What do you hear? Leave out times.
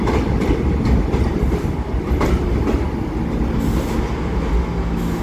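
R46 subway train approaching and pulling into an elevated station.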